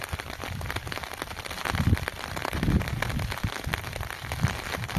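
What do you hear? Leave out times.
Rain falling steadily, a constant hiss.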